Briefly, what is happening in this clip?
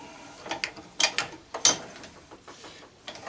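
Round-jaw locking pliers and a steel bench vise on a barbecue propane regulator: scattered metal clicks, clanks and short scrapes as the stuck threaded fitting is gripped and wrenched to break it loose.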